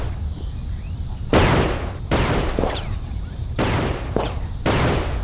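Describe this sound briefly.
Handgun gunfire: about ten shots at irregular spacing in a running exchange, each with a short echoing tail.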